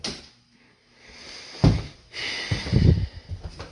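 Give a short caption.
Scattered knocks and thumps from footsteps and handling of a handheld camera on a hard floor.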